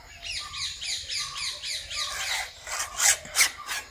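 Sections of a fibreglass telescopic harvesting pole being pulled out, rubbing with a few short rasping scrapes near the end. In the first half a bird chirps repeatedly in quick descending notes.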